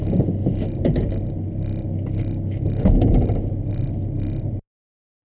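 A car engine idling steadily, heard inside the rally car's cabin, with knocks and rattles from inside the car as the driver climbs out; the loudest is a sharp thump a little past two and a half seconds in. The sound cuts off about four and a half seconds in.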